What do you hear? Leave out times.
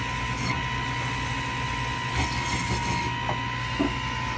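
Butcher's meat band saw running with a steady high whine, its blade cutting a duck into pieces through meat and bone. Intermittent rasping crunches and knocks are heard as pieces are pushed through the blade.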